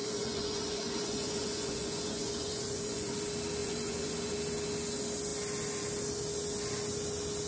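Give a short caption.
Wood-Mizer LX250 band sawmill running with its dust-collector hose drawing air, a loud steady whine and rush.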